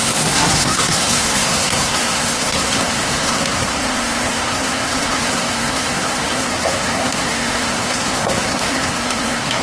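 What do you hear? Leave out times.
Onion, green chili and fresh ginger sizzling in hot ghee in a stainless steel saucepan.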